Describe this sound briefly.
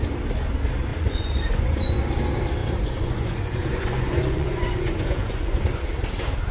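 Small step-through motorbike's engine running under a dense low rumble as it rides slowly.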